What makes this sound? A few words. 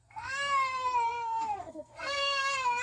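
cry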